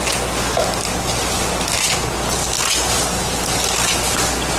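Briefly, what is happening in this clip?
Thin Bible pages being leafed through.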